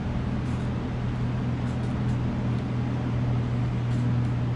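A steady low mechanical hum, unchanging throughout, with a few faint light clicks of small parts being handled.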